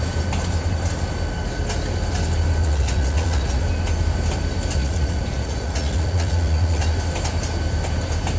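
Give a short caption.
Freight train's boxcars and hopper cars rolling past at close range: a steady heavy rumble of wheels on rail with scattered clicks as the wheels cross rail joints.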